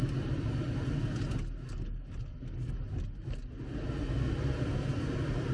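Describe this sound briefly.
Steady low rumble of a car driving, engine and tyre road noise heard from inside the cabin.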